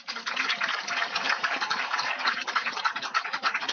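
Crowd applauding: many hands clapping in a dense, steady patter that starts suddenly and keeps going.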